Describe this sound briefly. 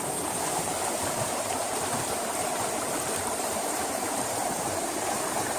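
Water rushing steadily down a concrete farm irrigation channel and tumbling white over rocks, with a waterfall-like sound.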